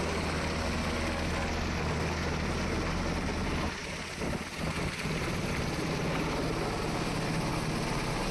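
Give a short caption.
US Army UH-60 Black Hawk helicopter's rotor and twin turbine engines running loud and steady as it takes off and flies overhead.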